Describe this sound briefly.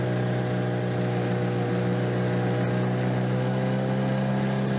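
Small outboard motor running steadily under way, pushing a fishing boat along.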